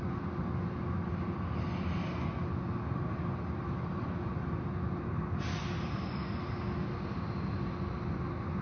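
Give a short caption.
Car wash machinery running with a steady rumbling noise.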